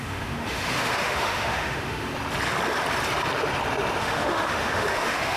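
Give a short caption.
Small waves lapping over sand and pebbles at the water's edge, swelling louder a couple of times, with a low wind rumble on the microphone.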